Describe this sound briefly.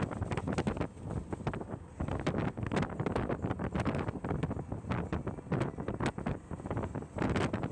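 Wind buffeting the phone's microphone inside a moving car, over road noise and indistinct voices.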